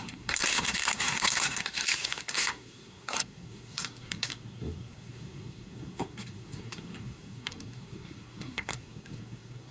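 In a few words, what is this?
food packing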